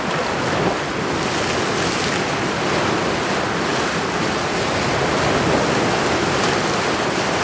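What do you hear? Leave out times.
Lake Superior waves washing in and splashing against a flat rock shoreline: a steady rush of surf that swells and eases, with small splashes now and then.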